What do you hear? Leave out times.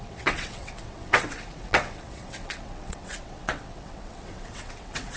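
Handling noise from a handheld camera: scattered, irregular sharp clicks and taps over a faint hiss.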